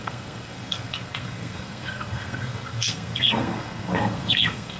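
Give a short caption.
Budgerigar warbling and chattering: scattered short chirps and soft warbled runs.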